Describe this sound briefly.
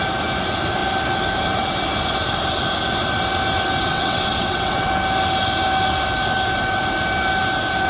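McDonnell Douglas MD-900 Explorer helicopter running on the ground. Its twin Pratt & Whitney PW207E turboshaft engines give a steady high whine over an even rush of noise.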